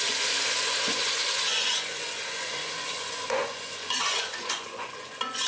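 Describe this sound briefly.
Yogurt-marinated chicken sizzling loudly as it goes into hot ghee and oil in a pot, stirred with a steel slotted spoon.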